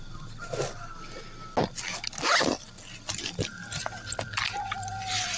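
Handling noises from gear being worked by hand: a sharp click about one and a half seconds in, a short zip-like rasp just after, then a few lighter clicks and knocks.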